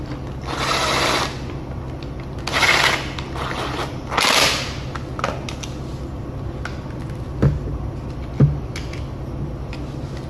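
Cordless 12 V impact driver backing out screws in three short bursts, the third and loudest with rapid hammering. Two light knocks follow as parts are handled.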